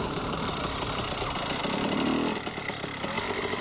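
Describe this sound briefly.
2003 Honda CR125R's single-cylinder two-stroke engine being ridden, its pitch climbing and dropping again and again as the throttle is opened and closed.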